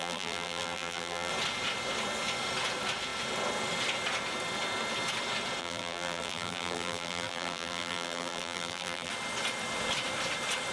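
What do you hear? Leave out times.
Log debarking machine running, its spiked rollers stripping bark from logs: a steady dense clatter of crushing and cracking wood and bark, with a faint high steady whine from the machinery.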